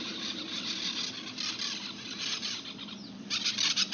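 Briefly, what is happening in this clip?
Outdoor rural ambience.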